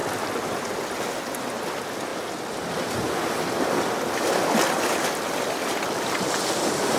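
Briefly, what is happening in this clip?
Surf washing and breaking, with wind buffeting the microphone.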